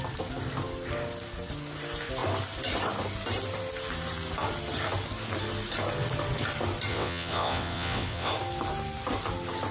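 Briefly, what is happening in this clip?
Perforated steel skimmer stirring and scraping potato filling in a hot metal kadhai, with the food frying and irregular sharp metal-on-metal clinks and scrapes against the pan.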